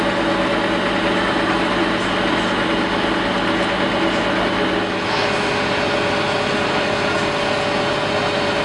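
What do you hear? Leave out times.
Diesel engine of a Friendship water-taxi boat running steadily, heard from on board, a loud drone with several held tones.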